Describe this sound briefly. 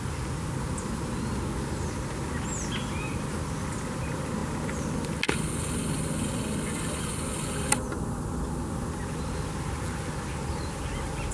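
A steady low outdoor rumble with faint, scattered bird chirps.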